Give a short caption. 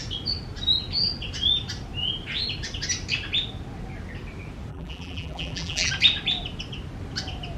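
Red-vented bulbuls calling: four bursts of short chirping notes, separated by stretches of quiet background.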